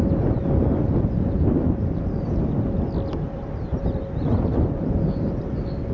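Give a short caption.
Low, steady jet rumble of an Airbus A320-233's IAE V2500 engines on final approach, mixed with wind on the microphone.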